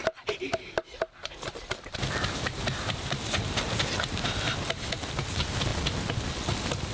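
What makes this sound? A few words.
mortar and pestle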